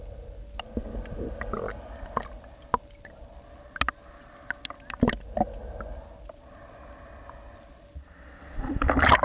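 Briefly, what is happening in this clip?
Muffled underwater sound of a snorkel swim.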